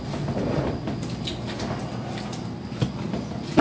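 Trading cards being handled and sorted on a table: faint rustling of card stock with a few scattered light clicks and taps.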